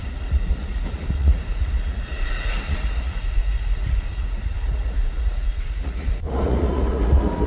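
Riding inside a train: a steady low rumble with scattered low thuds. About six and a half seconds in the sound shifts and a slowly falling whine begins, as the train slows.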